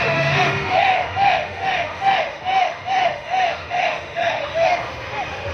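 A group of parade marchers chanting a short shout in unison, about ten times in quick rhythm, over general crowd noise; the chant stops about four and a half seconds in.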